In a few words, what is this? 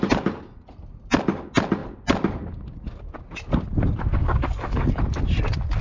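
pistol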